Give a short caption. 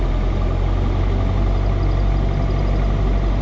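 Cessna 140's four-cylinder air-cooled engine and propeller, heard inside the small cabin, running at reduced power through a landing approach and touchdown: a steady, loud drone with airflow noise over it.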